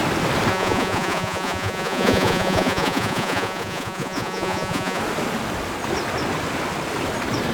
Soundscapes > Nature
Constant Medium Waves And Subtle Birds
Recorded with Zoom H6 XY-Microphone. Location: Agistri / Greece. next to the shore
bird, chirping, field-recording, nature, ocean, sea, water, waves